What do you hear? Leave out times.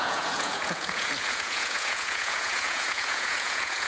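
Studio audience applauding, the applause slowly dying down.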